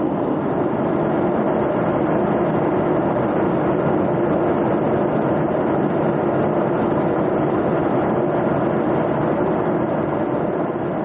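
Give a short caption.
Steady cabin noise of a jet airliner in flight.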